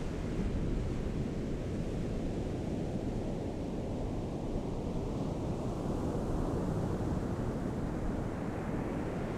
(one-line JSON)
{"title": "坂里沙灘, Beigan Township - sound of the waves", "date": "2014-10-13 13:09:00", "description": "Sound of the waves, In the beach, Windy\nZoom H6 +Rode NT$", "latitude": "26.22", "longitude": "119.98", "altitude": "1", "timezone": "Asia/Taipei"}